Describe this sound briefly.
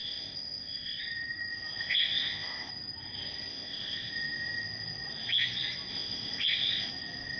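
Night insect chorus: a steady high-pitched trilling.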